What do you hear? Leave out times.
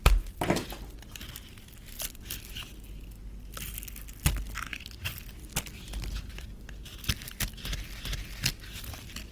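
A knife blade shaving and cutting hard, dry bars of soap, with crisp crackling and crunching as flakes break off. The scraping strokes are irregular, with sharp snaps now and then.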